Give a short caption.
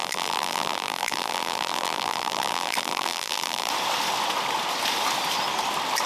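Steady rushing of stream water, with a dozen or so sharp snipping clicks at irregular intervals as a plant is trimmed.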